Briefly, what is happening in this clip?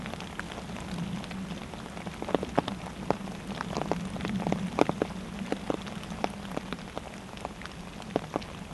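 Light rain: scattered drops ticking irregularly on leaves and water, over a faint, steady low rush of the flowing stream.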